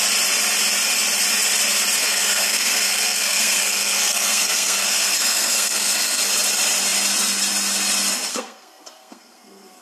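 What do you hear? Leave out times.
Saeco X-Small coffee machine's built-in grinder grinding beans.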